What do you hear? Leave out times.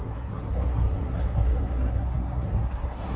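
Semi truck's diesel engine idling: a steady low rumble.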